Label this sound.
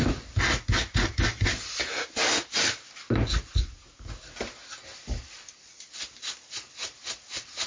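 carving tool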